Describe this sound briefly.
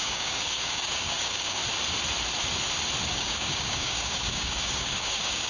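Steady rain-like hiss, with several short low rumbles.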